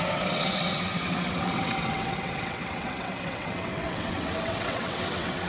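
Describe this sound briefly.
Subaru EJ203 2.0-litre flat-four engine running in the car: idling steadily.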